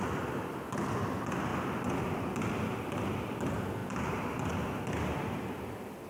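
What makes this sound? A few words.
basketball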